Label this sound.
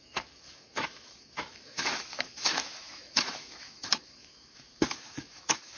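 hoe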